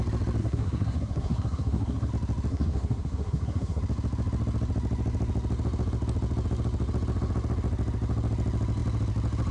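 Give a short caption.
Honda CB500's parallel-twin engine running steadily as it warms up after a cold start.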